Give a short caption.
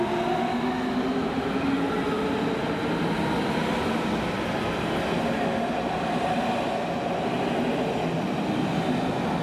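Berlin S-Bahn class 481 electric train pulling away from the platform.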